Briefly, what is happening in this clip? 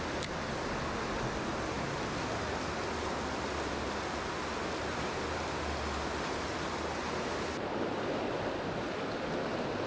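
River water running steadily, a dense even rush, with a low rumble that comes and goes.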